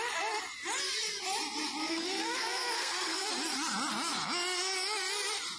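Several nitro RC buggy engines racing at once, their high whine rising and falling as the drivers throttle on and off.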